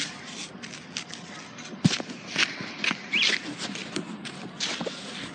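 Handling noise from a handheld phone being moved about: irregular scuffs, taps and rubbing on the microphone.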